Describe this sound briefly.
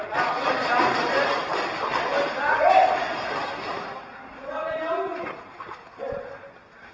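Long streams of rapid paintball marker fire ringing in a large hall with a metal roof: three spells that start and stop suddenly.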